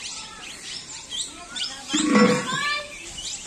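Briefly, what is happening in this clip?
Small birds chirping over and over, short high calls throughout.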